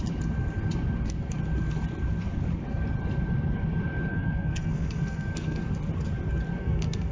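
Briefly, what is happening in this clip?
Airliner cabin noise in flight: a loud, steady low rumble with a thin, steady high tone above it, and a few light clicks scattered through.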